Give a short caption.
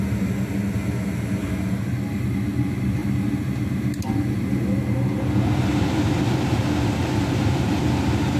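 Goodman gas furnace running steadily with the inducer motor and burners lit, a constant mechanical hum.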